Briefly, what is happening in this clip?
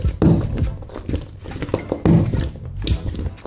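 Parboiled potato chunks coated in oil and spices being shaken in a stainless steel bowl, tumbling and knocking against the metal and each other to rough up their edges. A rapid, uneven pattering of soft knocks.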